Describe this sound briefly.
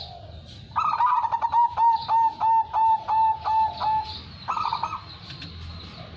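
Zebra dove (perkutut) cooing.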